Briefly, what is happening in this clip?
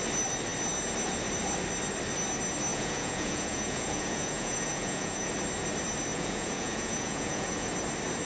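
Full-servo adult diaper pull-up pant making machine running at production speed: a loud, steady, dense mechanical din with two high, steady whines over it.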